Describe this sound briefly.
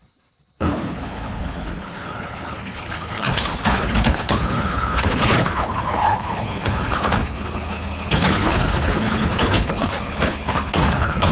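A heavy truck's engine running steadily.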